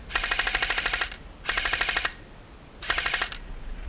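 Airsoft MG42 replica firing full-auto in three short bursts, each a rapid, even clatter of shots, the longest first.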